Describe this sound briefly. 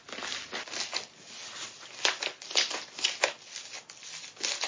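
Iceberg slime being pressed and kneaded by hand, its dried crust crackling and crunching in a dense run of tiny clicks.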